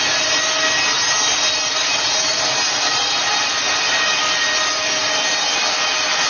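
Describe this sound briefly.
Wimmer band sawmill cutting lengthwise through a squared log: a steady hiss of the blade in the wood with faint thin whining tones.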